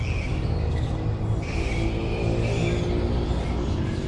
Soundscapes > Urban
250729 175806 PH Hundreds of flying foxes
Hundreds of flying foxes (probably ‘acerodon jubatus’) at Puerto Galera. (take 2) I made this recording at dusk, in Puerto Galera (Oriental Mindoro, Philippines) while hundreds (maybe thousands ?) flying foxes were screaming and starting to fly. In the background, one can hear the hum from the town, and some human voices. Recorded in July 2025 with a Zoom H5studio (built-in XY microphones). Fade in/out applied in Audacity.
acerodon-jubatus, ambience, atmosphere, bat, bats, field-recording, flying-fox, flying-foxes, hum, Philippines, Puerto-Galera, scream, screaming, soundscape, suburban, town, voices